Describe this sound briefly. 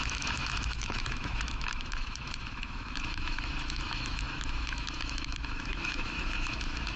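Wind rumbling on the microphone, with scattered crackles and a steady high hiss.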